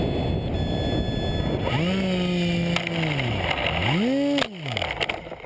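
Wind rushing over the onboard camera of a low-flying RC model plane, then its motor and propeller whining up and down in pitch twice as the throttle is worked. About four and a half seconds in come a few sharp knocks as the plane crashes into the sand, and the motor winds down.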